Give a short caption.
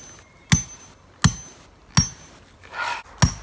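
Sledgehammer driving a metal ground rod into the ground: six hard metal-on-metal strikes, each with a short high ring.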